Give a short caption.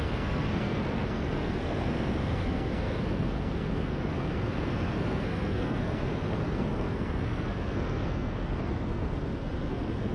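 Steady rush of wind over an externally mounted camera, mixed with the low running noise of the Europa light aircraft's engine and propeller.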